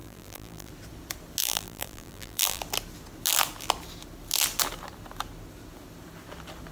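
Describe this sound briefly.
Paper wrapping sleeve around a new tablet being unfolded by hand, crinkling in about six short, sharp rustles.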